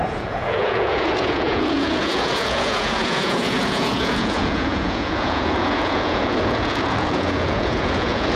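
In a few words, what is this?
jet engine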